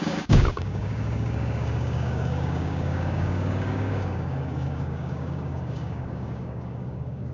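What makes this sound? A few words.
vehicle engine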